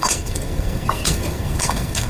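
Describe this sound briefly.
Small hand pruning shears snipping stems at the base of a bonsai tree: a dozen or so short, sharp snips at irregular intervals.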